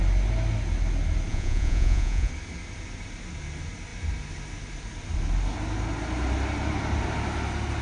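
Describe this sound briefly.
Heavy diesel earthmoving machinery running.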